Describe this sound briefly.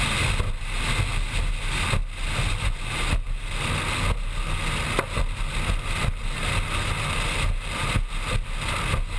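Offshore performance powerboat running at speed on open water: steady engine noise under a loud rush of wind and water, with irregular buffeting throughout.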